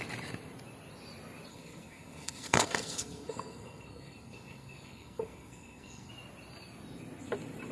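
Outdoor garden ambience with a faint, steady insect drone. A few sharp knocks and rustles cut through it, the loudest a short cluster about two and a half seconds in.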